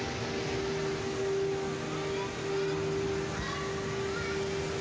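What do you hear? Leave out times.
Steady mechanical drone of an indoor theme park hall: a constant hum with a held tone over a wash of noise, with faint distant voices.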